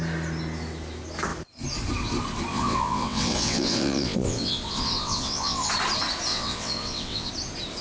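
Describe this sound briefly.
Birds chirping.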